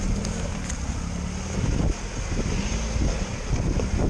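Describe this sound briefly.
Lada Niva engine running as the car drives off-road, its pitch rising and falling with the throttle over a heavy low rumble.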